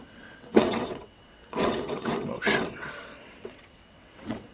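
3D-printed plastic clock frame and gears being handled and fitted together: a sharp clack about a second in, then two rattling, scraping bursts around two seconds, and a softer knock near the end.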